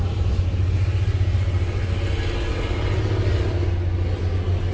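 Van engine running at low speed as the van rolls slowly across a ferry deck, heard from inside the cab: a steady low hum under an even hiss.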